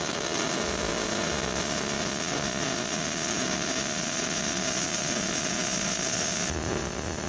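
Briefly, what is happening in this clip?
MIG welding arc with solid hard wire laying the root pass on a steel pipe joint.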